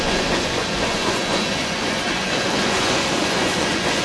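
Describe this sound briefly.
Freight cars of a long manifest train rolling past at a grade crossing, wheels clacking steadily over the rail joints. Crossing bells ring over it as steady tones.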